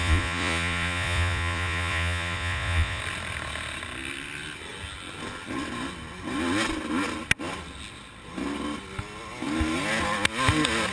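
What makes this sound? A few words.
dirt bike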